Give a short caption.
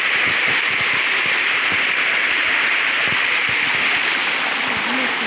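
Small waterfall pouring over rocks into a stream pool.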